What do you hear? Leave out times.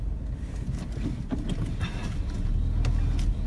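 A car's engine and tyres, a low steady rumble heard from inside the cabin as the car reverses and creeps forward at low speed.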